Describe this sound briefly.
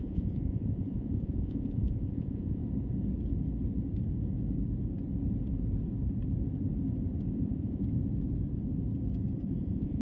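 Airbus A320-family airliner cabin noise during takeoff.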